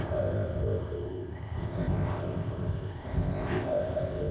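Ford Focus Mk2's 2.0 four-cylinder turbodiesel revved lightly in three short blips with the car standing, each rev swelling and falling back with a faint falling whistle.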